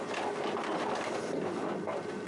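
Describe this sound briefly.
Wooden gearing of a working Dutch windmill turning: a large wooden cog wheel meshing with the gears above the millstones, a continuous dense clatter of wooden teeth over a steady rumble.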